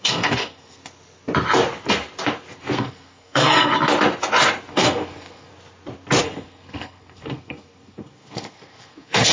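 Scraping, clicking and knocking as an old 1970s electric coil cooktop is worked loose from its countertop: fingers and a long metal tool prying at the steel edge and the hidden mounting clips. A few short scraping bursts come among sharp clicks and taps.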